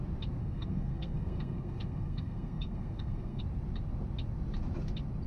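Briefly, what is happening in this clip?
Semi truck driving, heard inside the cab: a steady low engine and road rumble.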